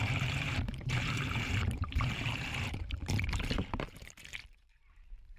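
Shower water spraying straight onto the camera's waterproof housing, a loud steady rush of water with a couple of brief breaks, stopping about four and a half seconds in.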